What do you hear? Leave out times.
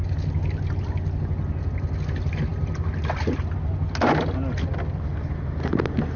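A motor on a small fishing boat hums steadily and low, while water sloshes and trickles on the wet deck underfoot.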